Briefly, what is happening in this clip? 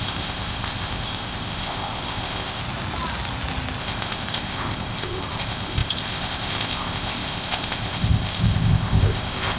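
Chicken drumsticks and corn sizzling on a barbecue grill.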